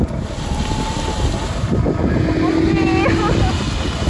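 Wind buffeting the microphone as a steady low rumble, with a few faint high chirps and a thin held tone about midway.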